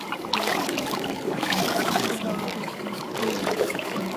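Water running down a stepped stone cascade fountain, a steady trickling and splashing over the steps that swells and eases a little every second or so.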